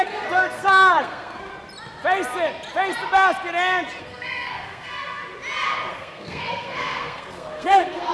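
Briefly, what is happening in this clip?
Basketball game play on a hardwood gym floor: a ball dribbled, sneakers squeaking in short, quick bursts as players cut and stop, and players and spectators calling out.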